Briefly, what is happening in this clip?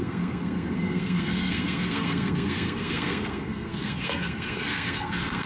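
Hard polycarbonate water bottle handled and turned in the hand, its plastic rubbing and scraping in patches.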